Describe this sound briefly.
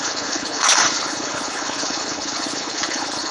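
A small engine runs steadily under repeated loud bursts of power-tool noise on a framing site.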